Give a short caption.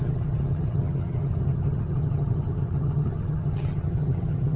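Six-cylinder diesel engine of a 1991 Blue Bird TC2000 school bus idling steadily, heard from inside the bus, with a few faint light knocks.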